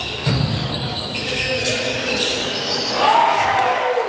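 Basketball game in a sports hall: the ball thudding on the hardwood court, loudest about half a second in, with players' voices and a shout near the end, all echoing in the hall.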